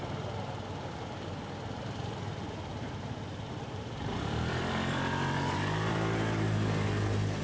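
City street traffic noise, with a motor vehicle's engine passing close by from about halfway through, its drone getting loud and then easing off near the end.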